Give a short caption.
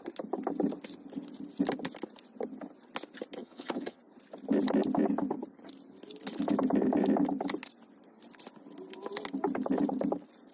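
Hand-stitching leather with two needles: faint clicks and ticks of the needles working through the stitch holes. Several times the thread is drawn through with a longer rasping pull.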